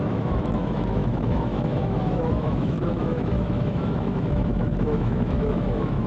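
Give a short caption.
Police car siren wailing in slow rising and falling sweeps over the steady rush of the cruiser's engine and road noise.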